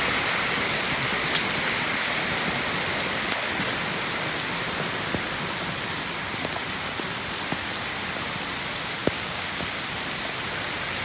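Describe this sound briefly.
Heavy rain falling steadily on a wet paved patio, with scattered individual drips.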